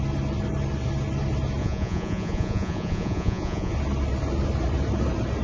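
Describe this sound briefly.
Helicopter engine and rotor noise heard inside the cabin in flight.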